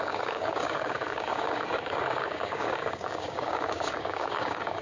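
Plastic toy truck pulled along on a string, its hard plastic wheels rolling and rattling over dry, cracked mud in a steady, gritty rattle.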